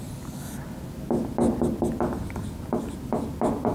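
Dry-erase marker on a whiteboard: after about a second of quiet, a quick run of about ten short strokes and taps as a curve is drawn and a word is written.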